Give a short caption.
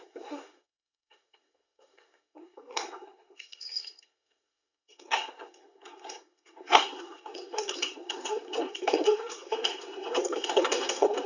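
Homemade plywood lathe tailstock being handled on and slid along a plywood lathe bed: a few short wooden knocks and scrapes.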